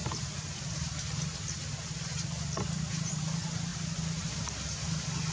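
A steady low rumble, with a few faint short chirps or ticks above it.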